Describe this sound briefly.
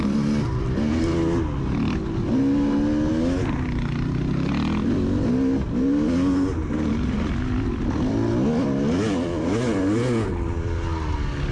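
Dirt bike engine, heard from the rider's helmet-mounted camera, revving up and falling back again and again as the throttle is opened and closed along a dirt trail.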